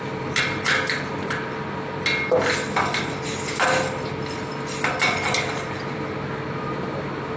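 Irregular light knocks and clicks, about ten in all, as the cat bats at toys hanging on a string against a railing post; the sharpest knock comes about two and a half seconds in. A steady faint hum runs underneath.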